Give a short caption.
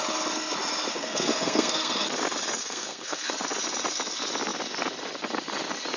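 Band saw running and cutting curves through a thick wooden board: a steady machine hum under the rasp of the blade in the wood, broken by a few very short dropouts.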